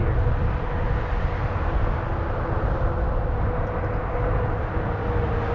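Zota Zephyr fat-tire e-bike being ridden: a steady low rumble of tyres and wind, with a constant whine from the electric motor.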